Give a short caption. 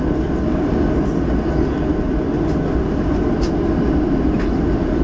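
Steady cabin noise inside a Boeing 737 taxiing: an even low engine and air rumble with a few faint steady hums above it.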